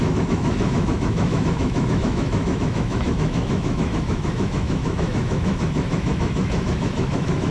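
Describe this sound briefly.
Steam locomotive running along a rack railway: a steady rumble and clatter with an even rhythmic beat.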